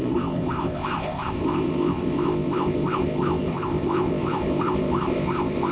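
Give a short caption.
Fire truck siren sounding in fast repeating yelps, heard from inside the cab over the truck's engine, whose pitch rises and falls as it pulls away.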